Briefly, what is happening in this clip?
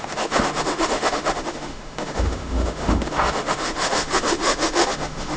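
Graphite pencil shading on sketchbook paper.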